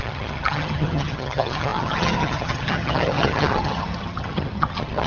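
Wind rumbling on the microphone while kayaking on open water, with scattered short splashes and knocks around the kayak. A brief low steady hum comes about four seconds in.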